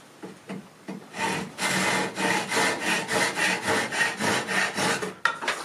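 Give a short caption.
A hand saw cutting through a small piece of wood: a few light knocks.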